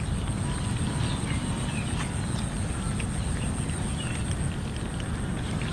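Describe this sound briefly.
Many cats eating cooked rice from a metal tray: lots of small, irregular chewing and lapping clicks over a steady low rumble.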